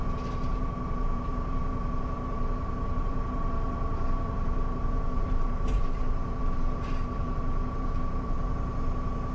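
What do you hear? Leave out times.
Case IH 7130 tractor's six-cylinder diesel engine running steadily while towing a field harrow.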